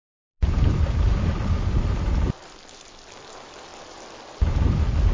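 Heavy rainstorm: a loud downpour with a deep low rumble. It comes in abruptly after a moment of dead silence, drops suddenly to a lighter hiss of rain about two seconds in, and returns at full strength about two seconds later.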